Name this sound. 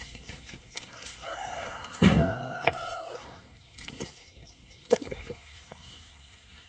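rooster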